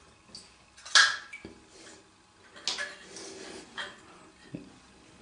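Scattered light metallic clinks and knocks from a small tin pop-pop steam boat in a bathtub, one louder knock about a second in and a quick cluster near the end as the boat is lifted out by hand.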